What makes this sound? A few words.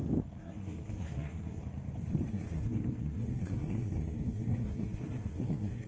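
wind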